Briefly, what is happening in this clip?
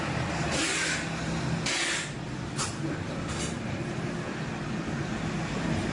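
A motor vehicle engine running steadily with a low hum, broken by several short hisses.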